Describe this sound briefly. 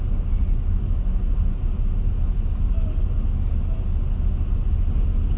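Steady low rumble of a car and the traffic around it idling at a red light.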